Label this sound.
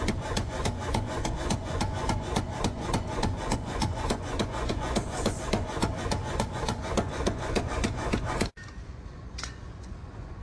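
power hammer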